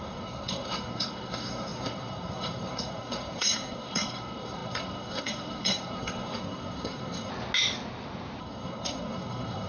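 Metal spoon clinking and scraping against a ceramic bowl while rice and greens are mixed: many light taps, with two sharper clinks about four seconds and about eight seconds in.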